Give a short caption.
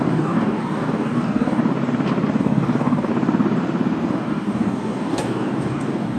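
Steady low rumble of running machinery, with a few scattered knocks and clicks.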